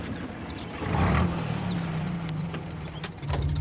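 Small delivery van engine running as the van pulls up, swelling about a second in and then settling into a steady low idle.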